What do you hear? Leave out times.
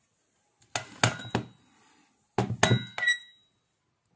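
Sharp snips and clicks of wire cutters trimming component leads, with metallic clinks and knocks as the aluminium heatsink assembly is handled.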